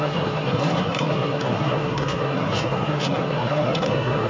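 Steady low machine hum of background equipment, with a few faint clicks of a locking cable tool being worked on the engine's oil screens.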